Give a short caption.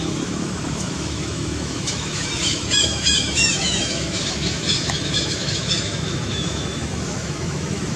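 Baby macaque squealing.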